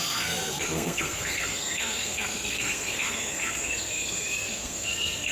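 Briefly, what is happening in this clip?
Insects droning in a steady high tone, with many short bird chirps over it and a few louder bumps from handling.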